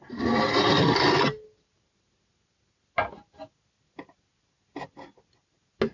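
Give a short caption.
A steel rule and a combination square scraping over plywood while a pencil marks the wood.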